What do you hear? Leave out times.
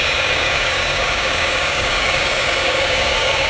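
Live electro-acoustic improvised drone: a dense, steady layer of many held tones over hiss.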